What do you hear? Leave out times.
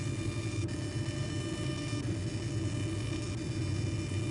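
Laser engraving machine running while its beam ablates a steel gun barrel in a rotary chuck.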